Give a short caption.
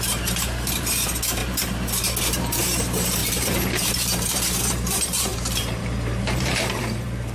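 Radio-controlled model excavator's electric motors and gearboxes running with a steady low hum as the arm works, with many small clicks and rattles throughout.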